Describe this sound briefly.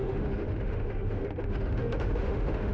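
Mitsubishi Lancer Evolution III's turbocharged four-cylinder engine, heard loud from inside the cabin while the rally car is driven hard, holding a steady pitch.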